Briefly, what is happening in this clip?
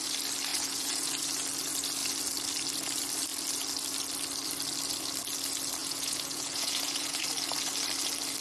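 Halwa fish (pomfret) shallow-frying in hot oil.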